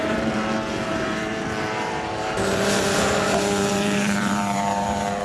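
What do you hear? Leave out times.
Engine and propeller of a large aerobatic radio-controlled model plane running at a steady, even pitch.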